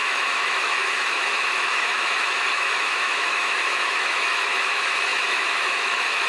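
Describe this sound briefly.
Steady cabin noise of a jet airliner in flight, engines and airflow running evenly.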